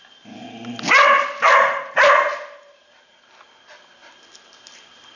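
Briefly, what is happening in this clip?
Large black dog barking repeatedly at a turtle, in quick runs of two to five barks separated by short pauses.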